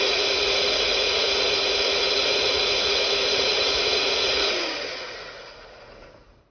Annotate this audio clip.
Sound effects > Objects / House appliances
An electric mixer turning on, running at high speed and turning off.